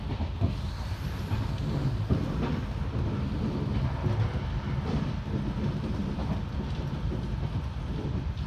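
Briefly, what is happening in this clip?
Nankai electric train running along the track, heard from inside the front cab: a steady low rumble of wheels on rail, with occasional sharp clacks as the wheels pass rail joints.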